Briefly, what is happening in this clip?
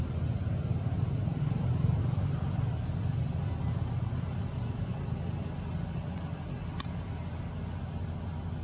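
Steady low rumble and hiss of outdoor background noise.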